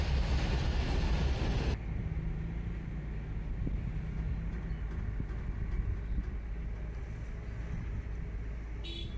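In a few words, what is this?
freight train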